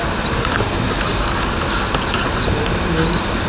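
A few faint computer keyboard key presses: two quick clicks about half a second in and one more near the end, over a steady low hiss.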